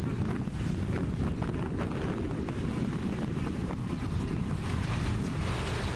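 Wind buffeting the microphone aboard a boat at sea: a steady, loud low rumble with a few faint clicks.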